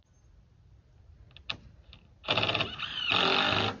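Power drill driving screws through 3/4-inch plywood into a 2x4 post: a sharp click, then two short runs of the drill, the second a little longer.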